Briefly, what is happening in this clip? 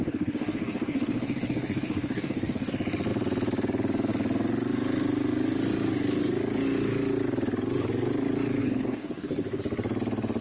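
Yamaha TW200's single-cylinder four-stroke engine running close up, its pitch rising and falling with the throttle during slow off-road riding.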